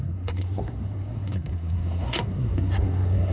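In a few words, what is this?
hand tools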